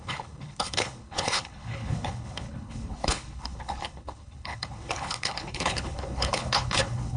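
Plastic belt cover of an industrial sewing machine head being fitted by hand: scattered light clicks and rustling of plastic, with one sharp click about a third of the way in and a quick run of clicks near the end.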